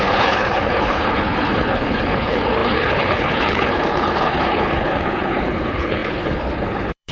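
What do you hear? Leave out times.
F-4 Phantom II jet fighter making a pass.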